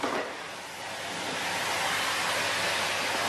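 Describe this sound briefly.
Numatic Henry cylinder vacuum cleaner running with a steady rushing motor and suction sound.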